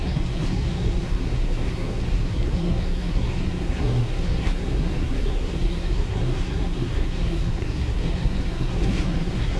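Cabin noise of a Boeing 777-300ER airliner on final approach to landing: a steady low rumble of engines and rushing air, with a faint steady hum above it.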